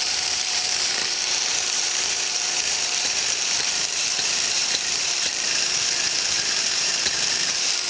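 Biax electric power scraper running steadily, its reciprocating blade scraping along the cast-iron dovetail of a planer cross slide in step-scraping passes to take down the high end.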